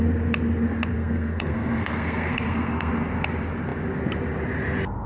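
Hard shell of a wood apple being tapped with a wooden stick to crack it, sharp knocks about two a second that stop about four seconds in. A steady low hum runs underneath.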